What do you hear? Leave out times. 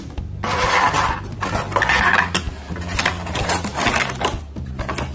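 Plastic packaging tray and cardboard toy boxes being handled and knocked together.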